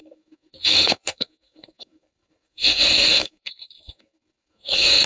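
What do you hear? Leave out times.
Kinetic sand being cut.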